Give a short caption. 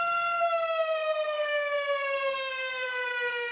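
Federal Signal STH-10 fire siren sounding in a slow wail during a routine test.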